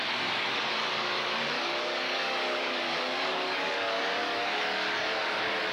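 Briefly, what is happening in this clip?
A modified pulling tractor's engines at full throttle, very loud and unbroken.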